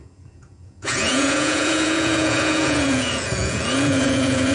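Electric hand mixer switched on about a second in, its beaters whipping butter in a bowl with a steady motor whine. The pitch sags briefly partway through, then picks up again.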